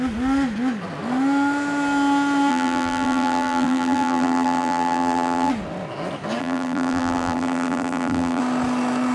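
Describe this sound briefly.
Electric stick (immersion) blender running in a steel pot, puréeing chestnut soup into a froth. Its motor hum holds a steady pitch that dips and shifts slightly with the load.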